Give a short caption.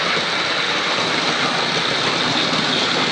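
Hornby OO-gauge model trains running round a layout: a steady whir of small electric motors and wheels rolling on the track.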